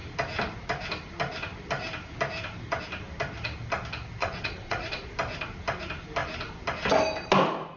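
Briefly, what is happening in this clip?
Hydraulic shop press pressing the old brass bushing out of a connecting rod's small end with a mandrel.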